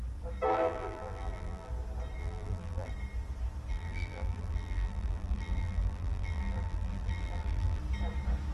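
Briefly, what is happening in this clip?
Diesel-hauled CSX work train passing close by.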